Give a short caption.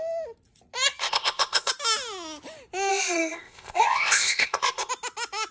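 A baby laughing hard: repeated runs of quick, high belly laughs with short gaps between them.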